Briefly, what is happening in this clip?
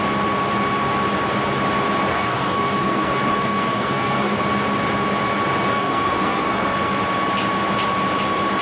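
Ship's engine-room machinery running.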